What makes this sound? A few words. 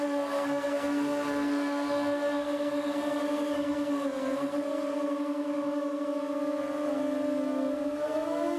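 motorcycle engine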